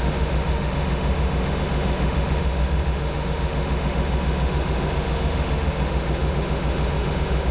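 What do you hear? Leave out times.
MB Trac 800 tractor's four-cylinder diesel engine idling steadily.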